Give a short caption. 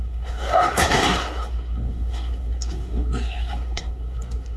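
Cast-iron skillets and a pot being handled on an electric stovetop: scattered clanks, knocks and clicks.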